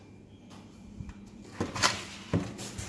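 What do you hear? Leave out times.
Cardboard and bubble-wrap packaging being handled in a shipping box: scattered sharp knocks and scrapes of cardboard.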